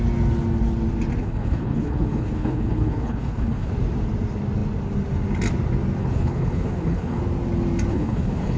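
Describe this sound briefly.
Car engine and road noise heard from inside a moving car: a steady low rumble, with engine tones that shift in pitch now and then.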